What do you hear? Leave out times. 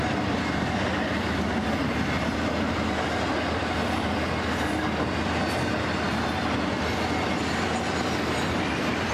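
BNSF double-stack intermodal freight train passing close by: a steady rumble of steel wheels on rail with rhythmic clicking over the rail joints and a few brief high wheel squeals.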